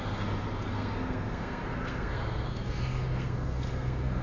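Idling car engine heard from inside the cabin: a steady low hum over an even rush of noise, its pitch stepping up slightly about three seconds in.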